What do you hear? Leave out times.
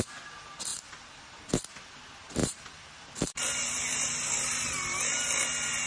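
MIG welder laying short tack welds on a steel rocker panel.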